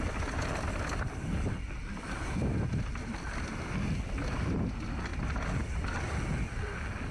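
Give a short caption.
Mountain bike riding a rough trail: tyres rolling over stones and the bike rattling, with wind rumbling on the microphone.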